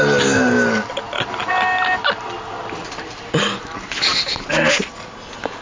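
A man laughs about a second, his voice sliding down in pitch. Then scattered faint clicks and a few short beeps.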